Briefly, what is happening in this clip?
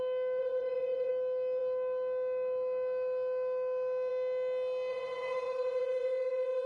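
American Signal T-128 rotating outdoor warning siren sounding its steady alert: one loud, unchanging tone with no rise or fall in pitch, swelling and fading a little as the horn turns.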